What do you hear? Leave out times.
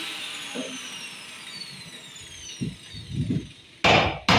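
Hammer striking a chisel into the fibreglass-sheathed wooden planking of a boat hull, cutting through it: a few light taps.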